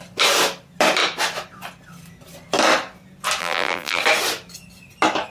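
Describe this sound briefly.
Wooden router-jig arms being handled and laid on a workbench: irregular wooden knocks and clatters, with short sliding rubs as the strips are arranged and fitted together.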